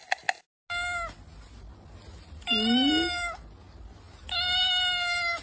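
Kitten meowing three times in thin, high mews, the middle one loudest, over a low rumble. Before it, a quick run of rhythmic clicks, about six a second, cuts off under half a second in.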